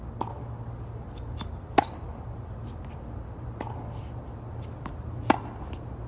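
Tennis rally on a hard court: two loud racket strikes on the ball, about three and a half seconds apart, with softer pops of ball bounces and the far player's shots between them. A steady low hum runs under it all.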